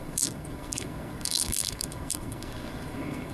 Sound effects > Human sounds and actions
Dropping handful of seeds / pills / beads into palm and onto table top- picking up
Gathering pills or seeds into the palm, dropping them onto a table, and gathering them back together.